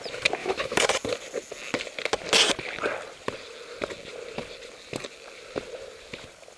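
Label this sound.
scrambling on rock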